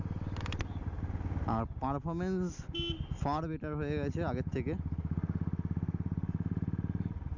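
Royal Enfield Classic 350's single-cylinder engine thumping steadily through its exhaust while riding, a deep note with a lot of bass. It is heard most clearly in the second half, as a rapid, even beat.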